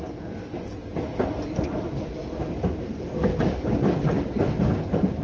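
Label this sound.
train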